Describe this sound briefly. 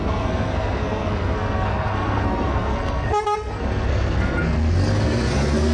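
Diesel engines of heavy trucks running as they pull away, with several horn blasts sounding at intervals.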